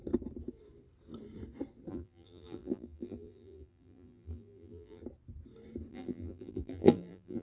Sound effects > Objects / House appliances
TOYMisc-Samsung Galaxy Smartphone Etch A Sketch, Sketching, Knobs Turning Nicholas Judy TDC
An etch-a-sketch with someone sketching and turning knobs.